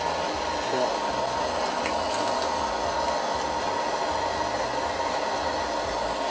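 Handheld gas blowtorch burning with a steady hiss, its flame played into a small stainless steel saucepan.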